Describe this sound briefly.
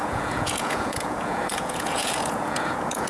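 Climbing along a via ferrata: scattered sharp clicks and scrapes of climbing gear on the steel rungs and cable, over a steady rushing noise on the microphone.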